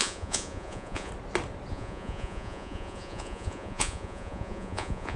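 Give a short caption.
Scattered sharp clicks and taps of a Quinny Buzz stroller's plastic fittings and aluminium frame as the handle is fitted onto the seat, about seven in all, over a low steady hum.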